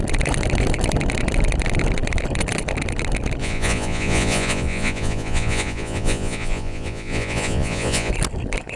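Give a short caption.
Mountain bike rattling hard over rough ground, with wind on the microphone and the bike and camera shaking.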